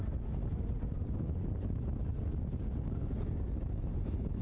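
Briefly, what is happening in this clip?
Steady rush of wind over a bike-mounted camera's microphone at racing speed, mixed with the rolling rumble of a fixed-gear track bike on wooden velodrome boards.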